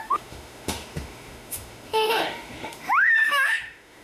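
A young child's giggles and high-pitched vocal sounds, ending in a longer squeal that rises and holds near the end, with a couple of light taps in between.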